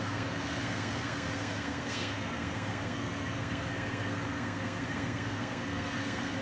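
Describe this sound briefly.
Steady hum of running machine-shop machinery.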